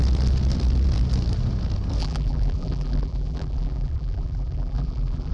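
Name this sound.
ATV engine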